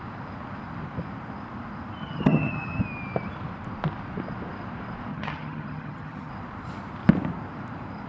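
Fireworks going off: scattered sharp bangs and pops, the loudest about two and a half seconds in and again near the end. A thin whistle slides slightly downward in pitch between them, over a steady background noise.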